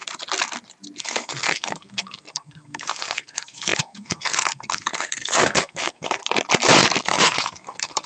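Wrapper of a 2015 Prestige football card pack being cut with scissors and torn open, crinkling and rustling in irregular bursts.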